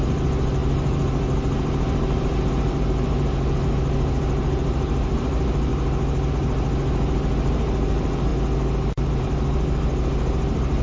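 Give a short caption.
Small tour helicopter in flight, heard from inside the cabin: a loud, steady drone of engine and rotor with several fixed low tones.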